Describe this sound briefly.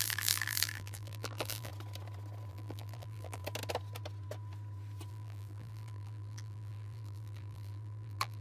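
Aerosol spray can of plastic primer hissing in a string of short bursts, about a dozen of them, as it coats the plastic headlight parts.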